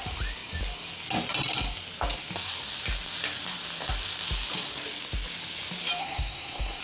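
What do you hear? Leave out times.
Ham, onion and broccolini sizzling in a hot seasoned wok, with a spatula scraping and clattering against the wok as they are stir-fried. The ham fat is rendering out.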